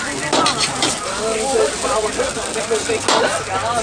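A metal ladle clanking against a steel wok as rice noodles are stir-fried: three sharp strikes, about half a second in, about a second in, and just past three seconds, over a low frying sizzle.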